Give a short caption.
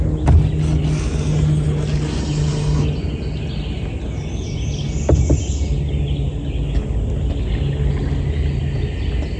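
Outdoor swamp-forest ambience: a steady low rumble with a faint hum under scattered bird and insect chirps.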